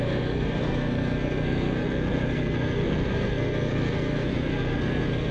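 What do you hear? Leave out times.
Quad bike (ATV) engine running steadily under way, with a continuous even hum and no letup.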